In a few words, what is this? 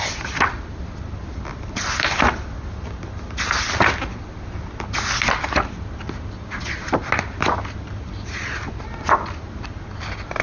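book pages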